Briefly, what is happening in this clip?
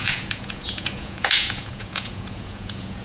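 A scattering of sharp plastic clicks and snaps as side-mirror glass is pried loose from its small plastic clips.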